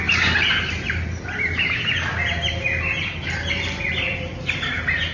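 A flock of zebra finches chattering in an aviary: many short, overlapping chirps from several birds at once, without pause.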